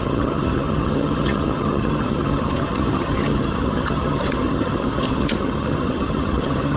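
Gas canister camping stove burning with a steady hiss under an aluminium mess tin as water is poured in. There are a few sharp clicks, the loudest about five and a half seconds in.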